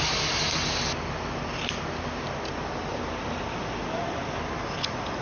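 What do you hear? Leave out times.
Hand-held haircutting scissors snipping through hair.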